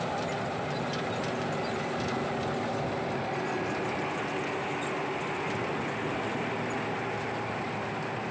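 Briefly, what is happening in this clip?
Sonalika tractor's diesel engine running under load, driving a straw reaper that cuts wheat stubble into chopped straw and blows it up a pipe into a trailer: a steady, loud mechanical din.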